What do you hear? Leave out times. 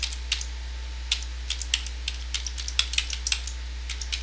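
Computer keyboard typing.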